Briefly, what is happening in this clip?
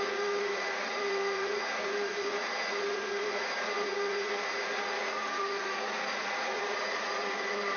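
Oreck XL2 upright vacuum cleaner running steadily with a constant motor whine while being pushed along the floor.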